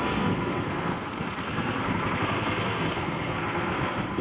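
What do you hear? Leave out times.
Motorcycle engine running steadily at low throttle while the bike rides along, heard from the handlebars.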